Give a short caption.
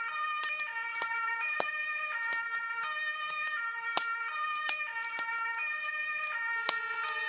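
Several German two-tone fire-engine sirens (Martinshorn) sounding at once, each stepping back and forth between a high and a low note.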